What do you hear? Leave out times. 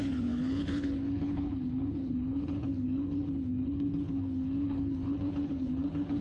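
Car doing a burnout in circles: the engine is held at high revs, its pitch wavering slightly up and down, over the noise of spinning, squealing tires.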